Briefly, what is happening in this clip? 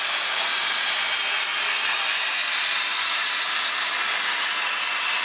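CNC plasma cutter's torch arc hissing steadily as it cuts 15 mm steel plate.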